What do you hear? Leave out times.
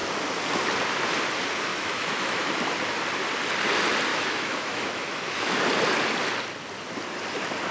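Small sea waves lapping and washing onto a sandy beach in a steady surf hiss.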